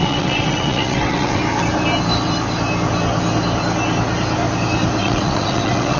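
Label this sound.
crane engine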